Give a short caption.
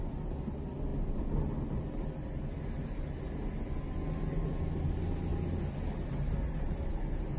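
Steady engine and tyre rumble heard from inside the cabin of a vehicle moving slowly through town streets.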